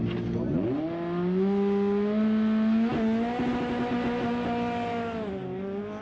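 Formula Renault single-seater race car's engine held steady on the start line, then launching: the pitch climbs about half a second in and stays high as the car pulls away, with a brief click about two and a half seconds in. It then drops and fades as the car drives off up the hill.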